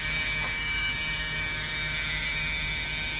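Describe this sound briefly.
EME279TD 3.5-inch floppy drive motor running with a steady electric buzz while the laptop accesses the disk; the drive belt is slipping, so the motor mostly vibrates and the disk hardly turns.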